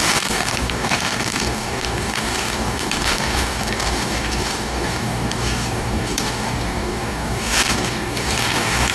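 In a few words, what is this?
snack bag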